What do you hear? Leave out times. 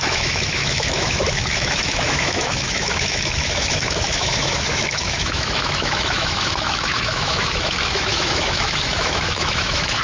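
Water pouring steadily down a pump-fed aluminium sluice box, washing sand over its riffle mats, with a few light ticks.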